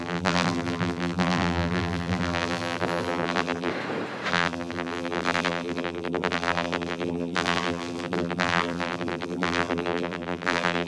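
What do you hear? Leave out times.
Double-stack intermodal container train of well cars rolling past.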